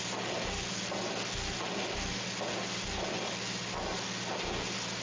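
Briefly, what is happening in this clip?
Oxyacetylene torch flame hissing steadily as it heats the back of a hardened knife blade to temper it.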